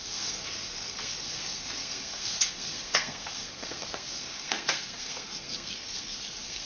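Gloved hands rubbing and kneading cream into a bare foot in a foot massage: a soft, steady rubbing hiss with a few short clicks of glove on skin.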